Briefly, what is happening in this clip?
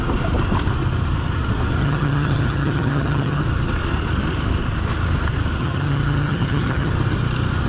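Enduro dirt bike's engine running steadily as it is ridden.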